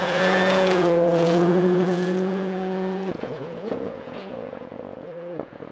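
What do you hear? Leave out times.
Rally cars passing one after another on a gravel forest stage, four passes in all. Each engine revs hard with gear changes, swells to a peak and fades, with loose gravel spraying from the tyres. The last car is a Fiat 131.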